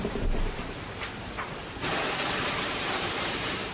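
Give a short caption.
Yarn packaging being handled.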